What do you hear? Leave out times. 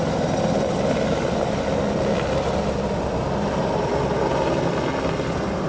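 Eurocopter Écureuil-family light sightseeing helicopter lifting off and flying away, its turbine and rotor blades running steadily.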